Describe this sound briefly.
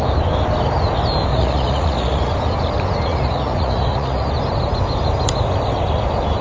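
Boeing 787-9 airliner landing, its jet engines a steady low rumble, with small birds chirping high above it throughout.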